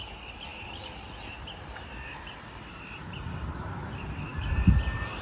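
A bird calling in short, faint, high chirps repeated every few tenths of a second, over a low outdoor rumble. A few dull thuds come near the end.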